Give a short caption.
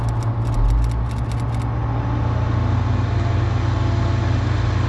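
A crane truck's engine running steadily with a low, even hum.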